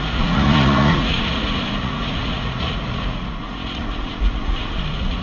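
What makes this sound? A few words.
dirt bike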